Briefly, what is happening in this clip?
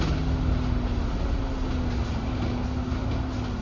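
Alexander Dennis Enviro400 double-decker bus heard from inside while under way: a low engine and driveline rumble, with a whine whose pitch rises and falls as the bus speeds up and slows.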